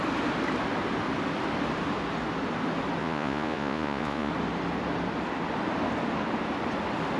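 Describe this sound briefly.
Steady road traffic noise: a continuous rumble and hiss of cars on the street and on the elevated expressway overhead.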